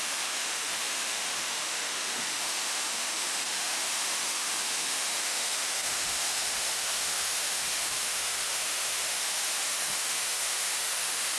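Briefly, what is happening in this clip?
Tall waterfall cascading over rock: a loud, steady rush of falling water.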